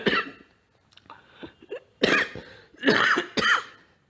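A man coughing and clearing his throat in three loud, rough bouts: one at the start, one about two seconds in, and a longer double one near the end.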